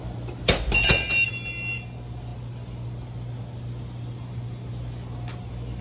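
A steady low hum, with a quick cluster of sharp knocks that ring briefly about half a second in.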